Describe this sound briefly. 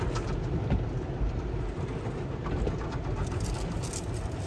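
Automatic tunnel car wash's soft-cloth brushes sweeping over a car, heard from inside the cabin: a steady rumbling swish of cloth strips and water on the windshield and roof.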